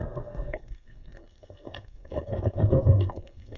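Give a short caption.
Underwater water noise heard through a mask-mounted camera.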